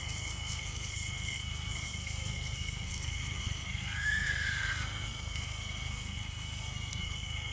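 A horse whinnying once, about four seconds in: a single high call lasting about a second that rises and then falls away.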